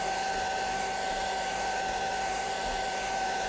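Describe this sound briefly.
Hand-held hair dryer blowing steadily with a constant whine, aimed at prints coming out of an inkjet printer to dry the ink on tracing paper.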